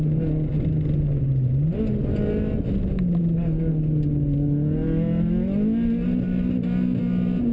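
Rally car engine heard from inside the cockpit under hard driving, its pitch sagging, then jumping up sharply about one and a half seconds in. It climbs again around four and a half to five and a half seconds in and drops near the end as the revs change with throttle and gear changes.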